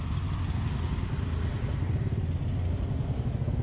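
Busy street traffic, mostly motorbikes, running steadily as a loud low rumble.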